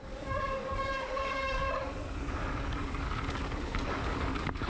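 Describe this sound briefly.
Mountain bike riding down a dirt forest trail: steady loud rush of tyres on dirt and rock and wind on the mount-mounted microphone.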